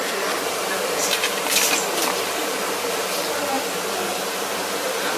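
Steady electric machine hum in a kitchen, with a few short clattering knocks between one and two seconds in.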